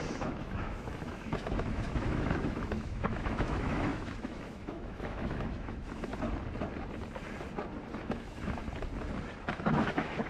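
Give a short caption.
Mountain bike riding fast down a rough trail: wind buffets the microphone and the tyres rumble over stones, with frequent knocks as the bike jolts.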